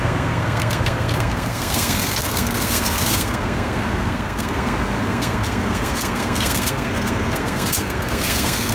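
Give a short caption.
Steady in-flight aircraft cabin drone heard in the galley, with a low steady hum under it. Several spells of crinkling and clicking from handling foil trays and packaging come and go over it.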